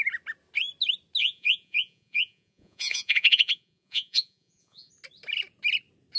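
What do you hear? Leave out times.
Male cucak ijo (green leafbird) singing: bouts of fast, rapidly repeated notes mixed with varied whistled and chattering phrases, broken by short pauses.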